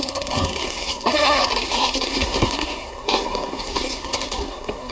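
Mountain bikes rolling down a dirt forest trail: tyre noise over the dirt with scattered clicks and rattles from the bikes.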